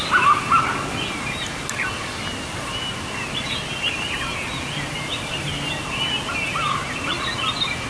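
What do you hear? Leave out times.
Dawn chorus of wild birds: many overlapping chirps and calls throughout.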